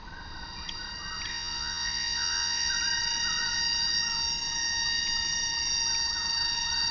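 Forest insect chorus: several steady, high-pitched drones held at different pitches, over busy chirping calls lower down, with a few faint clicks.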